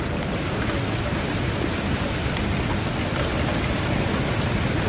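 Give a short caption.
Strong gusty wind and rain: a steady rushing noise.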